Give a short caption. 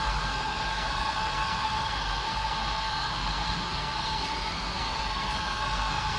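Handheld hair dryer running steadily, a rush of air with a steady whine.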